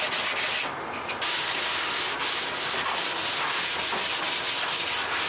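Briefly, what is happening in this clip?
A white Scotch-Brite pad rubbing wax into lacquered wood, a hissing back-and-forth scrubbing in quick strokes, broken by a few short pauses.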